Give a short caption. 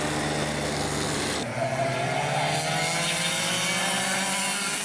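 Several Mini Swift go-kart engines, small 60cc two-strokes, running with a steady buzz.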